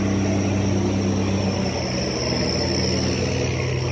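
Diesel engine of a loaded cargo barge running steadily as it motors past, over rushing, churning water. The engine note drops slightly about two seconds in.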